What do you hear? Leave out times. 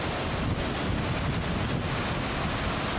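Ocean surf breaking and washing in at the shoreline, a steady loud rushing, with wind buffeting the microphone.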